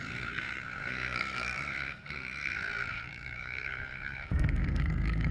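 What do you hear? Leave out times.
Dirt bike and ATV engines running and revving, their pitch rising and falling.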